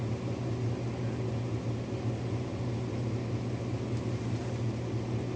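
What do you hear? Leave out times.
A vehicle engine idling steadily with a constant low hum. There are a couple of faint cracks from branches being pulled.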